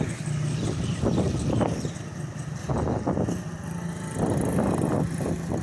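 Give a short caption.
Motor vehicle engine running steadily with road noise, and wind buffeting the microphone in irregular gusts.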